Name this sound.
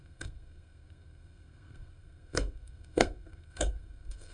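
slime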